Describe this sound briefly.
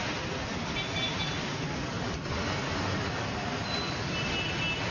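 Steady din of heavy city traffic from a busy road below: buses, jeepneys and motorcycles running, with people's voices mixed in.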